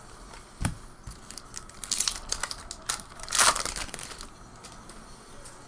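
A foil trading-card pack wrapper being torn open and crinkled, with crackling that is loudest about three and a half seconds in and then dies away. There is a single knock about a second in.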